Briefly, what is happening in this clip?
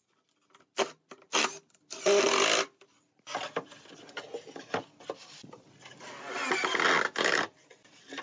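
Cordless drill running in repeated short bursts as it bores into wooden boards.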